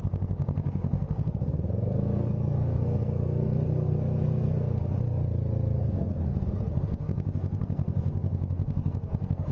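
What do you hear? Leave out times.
Kawasaki ER6F motorcycle's parallel-twin engine running at low revs while riding slowly.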